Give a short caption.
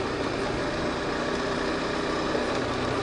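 KTM RC 390's single-cylinder engine running at low revs as the bike rides slowly along an unpaved track.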